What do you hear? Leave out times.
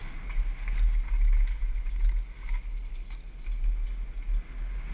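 Wind buffeting a helmet camera's microphone as a downhill mountain bike rides fast down stone stairs and over cobblestones, with the bike rattling and sharp knocks from the steps and bumps.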